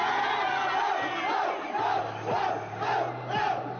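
Rap battle audience shouting and cheering together, many voices at once, in reaction to a punchline.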